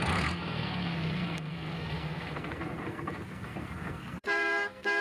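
A vehicle running with a steady rumble, then two short horn honks near the end.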